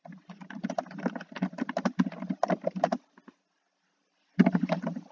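Typing on a computer keyboard: a quick run of keystrokes for about three seconds, a pause, then a short second burst of keystrokes near the end.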